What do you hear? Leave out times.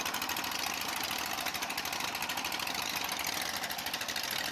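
Engine of a floating suction-dredge raft running steadily with a fast, hard knocking rhythm.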